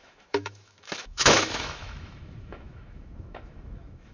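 Mortar launch of a 125 mm Italian Corolla Red Strobe aerial shell: a few small clicks, then one sharp loud bang about one and a half seconds in as the lift charge fires the shell out of the tube. A long rumble follows, with scattered faint pops.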